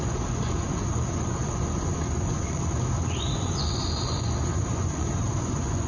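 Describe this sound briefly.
Steady high-pitched chorus of insects trilling.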